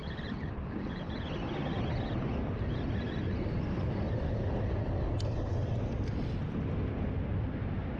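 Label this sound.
wind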